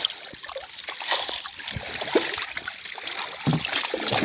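Muddy water sloshing and splashing inside a fishing net's pocket full of live fish as a hand scoops through the catch, with irregular small splashes and water trickling through the mesh as the net is lifted.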